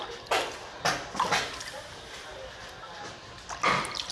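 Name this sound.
splashing water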